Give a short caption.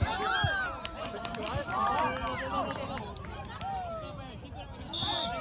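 Volleyball being played.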